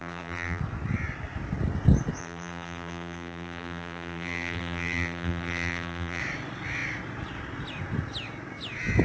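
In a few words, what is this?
bird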